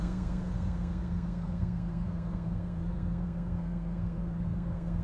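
Steady low hum of a car heard from inside its cabin.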